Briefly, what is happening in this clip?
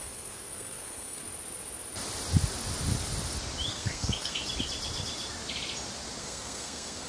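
Common nightingale singing: a few whistled notes.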